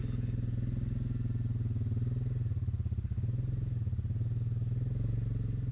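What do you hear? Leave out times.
Yamaha 700 ATV engines running at low speed, a steady low hum.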